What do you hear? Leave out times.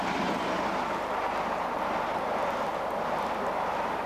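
A DRS Class 66 diesel locomotive's two-tone horn ending on its low note.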